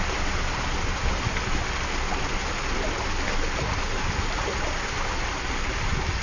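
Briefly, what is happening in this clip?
Water splashing and lapping against the rocks at the water's edge, a steady rushing noise.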